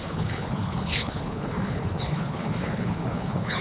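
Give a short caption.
Low steady murmur of people outdoors, with a few bird calls over it.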